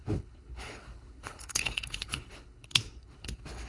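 Light clicks and rustling from a Workpro utility knife being handled, with one sharp click about three seconds in.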